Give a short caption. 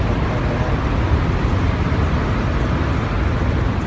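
Steady outdoor rushing noise, heaviest in the low end.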